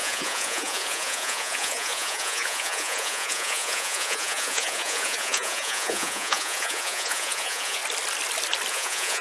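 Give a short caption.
Stream water flowing steadily through a small metal gold sluice box with riffles, a constant splashing rush, with now and then a faint click.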